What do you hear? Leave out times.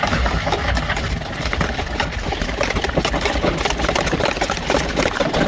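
Wire whisk beating a runny egg-and-yogurt mixture in a plastic bowl: fast, dense clicking and scraping of the wires against the bowl.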